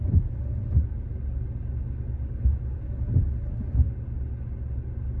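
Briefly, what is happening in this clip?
Low, steady road rumble of a car driving, with frequent short thumps at irregular intervals.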